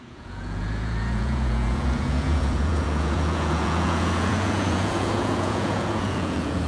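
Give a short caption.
Diesel engine of a 2002 Freightliner FL112 rear-loader garbage truck with a McNeilus body pulling away and driving past close by.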